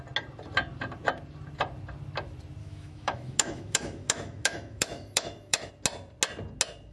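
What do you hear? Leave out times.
An engine runs loudly.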